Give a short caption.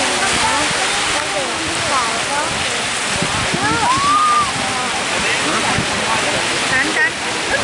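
Ocean surf washing against the rocks with a steady wash of wind, under scattered overlapping voices of people talking nearby.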